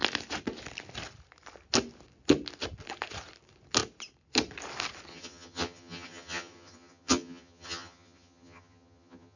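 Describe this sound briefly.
Glossy slime being stretched and pressed, giving irregular sticky crackles and sharp pops as trapped air bursts, with several loud single pops scattered through.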